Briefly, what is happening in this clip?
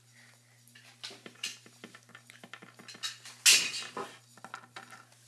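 Small plastic toy figures and playset pieces being picked up, handled and set down on a tabletop: scattered light clicks and knocks.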